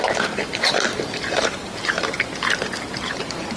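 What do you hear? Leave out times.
American Staffordshire Terrier chewing and licking a small fish, with many irregular wet crunches and smacks.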